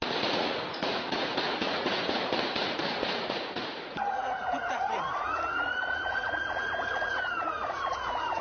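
An emergency vehicle siren wailing in a slow cycle: it rises, holds, falls, then starts rising again near the end. Before it, after a cut about three and a half seconds in, there is loud, noisy street commotion.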